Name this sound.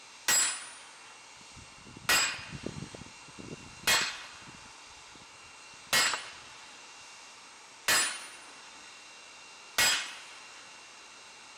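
hammer on anvil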